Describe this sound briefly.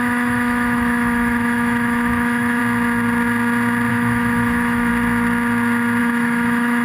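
Nitro glow engine and rotors of an Align T-Rex 700N RC helicopter running at a steady high-pitched whine in flight.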